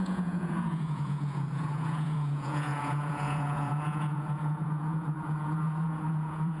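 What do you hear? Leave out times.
Suzuki Swift race car engines running on the circuit.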